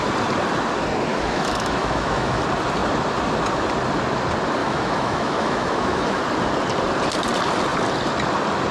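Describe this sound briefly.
River water rushing steadily, with a few faint brief clicks.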